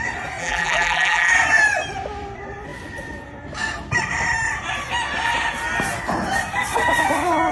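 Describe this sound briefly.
Several roosters crowing, one call after another and overlapping, with clucking between the crows.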